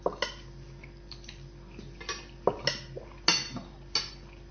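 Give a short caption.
Metal spoon and fork clinking and scraping against a glass baking dish while food is scooped up: about ten short, sharp clinks at irregular intervals.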